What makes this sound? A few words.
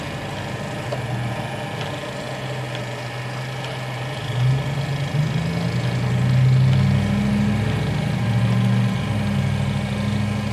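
model locomotive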